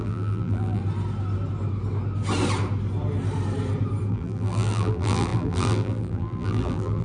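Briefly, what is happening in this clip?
Radio-controlled rock crawler with four-wheel steering working slowly over logs and rocks.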